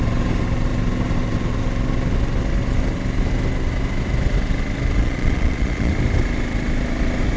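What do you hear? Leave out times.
Suzuki V-Strom 1000's V-twin engine under way with heavy wind rush.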